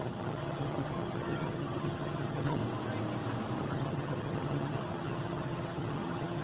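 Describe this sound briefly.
Steady running noise of the Yurikamome's rubber-tyred, guideway-steered train heard from inside the car, with a low hum under it, as the train slows toward a station.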